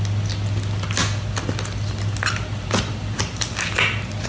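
Firm clicky slime being squeezed and pressed in the hands, giving scattered small clicks and pops, about three of them sharper than the rest, over a low steady hum.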